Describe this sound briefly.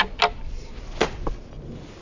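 A spade digging into turf and soil.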